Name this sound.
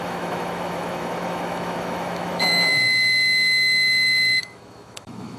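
microwave oven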